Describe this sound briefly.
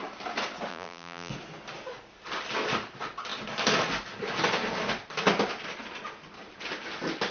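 Polystyrene foam packing and plastic film being pulled and handled around a flat-screen TV.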